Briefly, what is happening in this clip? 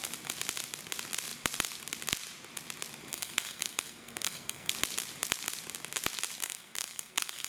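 Black Cat Superior Star Fish firework fountain.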